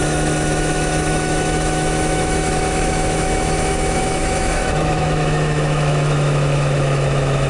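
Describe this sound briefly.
Kawasaki Z900RS 948 cc inline-four on its stock full exhaust system, running at highway cruising speed with wind noise.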